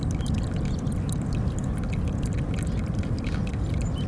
Soundscapes > Nature
A trickling stream near the beach.